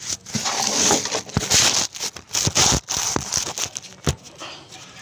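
Handling noise from a phone being gripped and repositioned: fingers rubbing and brushing over the microphone, with a handful of sharp knocks and bumps, loudest in the middle.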